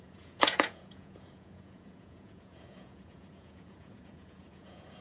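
Two sharp taps close together about half a second in, then a makeup brush softly sweeping contour powder over the skin of the cheek, over a low steady hum.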